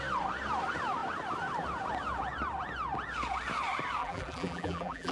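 Police car siren on a fast yelp, rising and falling about three times a second, over a low engine rumble. It fades out near the end.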